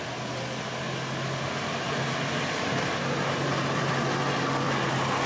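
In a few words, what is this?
vehicle engine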